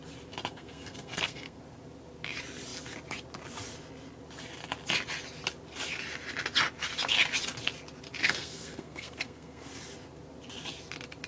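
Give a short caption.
Pages of an album photobook being turned and handled by hand: faint paper swishes and rustles at irregular intervals.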